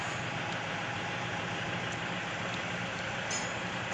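A machine running steadily: a low motor hum under a dense hiss, with no change in level.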